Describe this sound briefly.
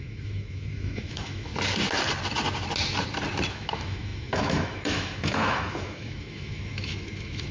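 Stiff plastic food pouch crinkling and crackling in several bursts as it is handled, opened and tipped over a plate.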